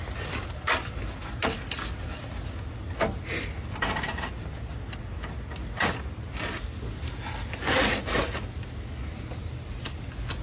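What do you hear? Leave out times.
Hands handling fan wiring, a plastic zip tie and small metal mounting parts at a radiator: scattered light clicks, scrapes and rattles, with several sharper clicks standing out, over a steady low rumble.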